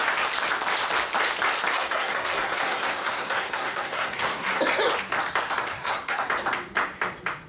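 Audience applauding. The clapping is dense at first, thins to a few last claps about six and a half seconds in, and stops about a second later.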